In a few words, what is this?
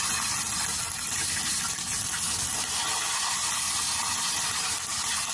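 frying oil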